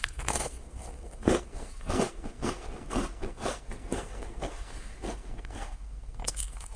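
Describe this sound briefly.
Close-up crunching and chewing of crisp snacks, bite after bite, with many sharp, irregular crunches as the food breaks between the teeth.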